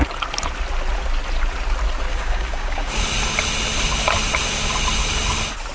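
Water lapping and trickling along the side of a small boat, with small knocks. About two and a half seconds in, a steady motor whine with rushing spray from a motorboat's wake takes over, cutting off abruptly near the end.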